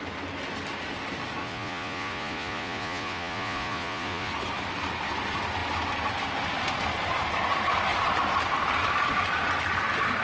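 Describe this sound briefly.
Model railway trains running on the layout's track.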